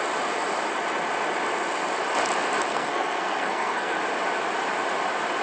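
Steady rain falling, an even hiss, with a few quick clicks about two and a half seconds in.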